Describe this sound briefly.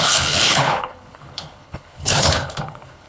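Hand-worked mechanisms of a 1930s Remington-built Remie Scout portable typewriter.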